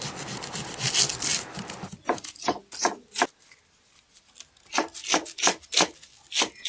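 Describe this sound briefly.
Kitchen knife chopping vegetables on a plastic cutting board.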